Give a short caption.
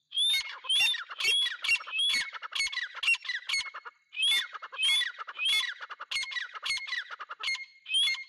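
Grey francolins calling loudly.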